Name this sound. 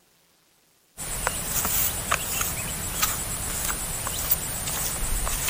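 insects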